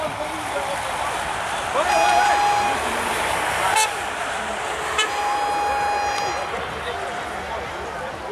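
Two blasts of a vehicle horn from a passing caravan truck, a short one and then a longer one, over a steady wash of outdoor noise and voices.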